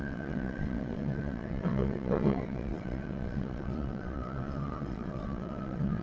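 Tram running along the street track, heard from inside the car: a steady low rumble of wheels on rails under a high whine that drifts slightly in pitch, with a couple of knocks about two seconds in.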